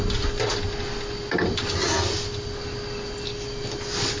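Handling noise as metal laser-head parts and an air-assist hose are fitted onto a laser engraver's gantry: a few light clicks and brief rubbing sounds, over a faint steady hum.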